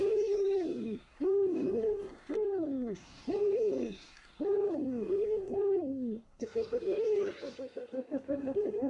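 Rock eagle owl (Indian eagle owl) calling: repeated hoots, mostly in pairs, each dropping in pitch. About six and a half seconds in they give way to a quicker run of short, rapid notes.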